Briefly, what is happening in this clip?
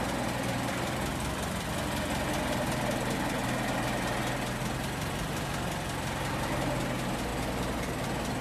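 1923 Ford Model T's four-cylinder flathead engine running steadily at low speed as the car creeps slowly under its own power.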